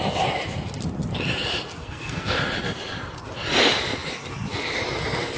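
Bullmastiff breathing and sniffing as it walks on a lead, with one louder snort about three and a half seconds in.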